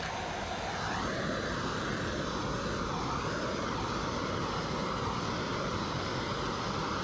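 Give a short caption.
Handheld gas torch with its blue flame lit, running with a steady rushing roar.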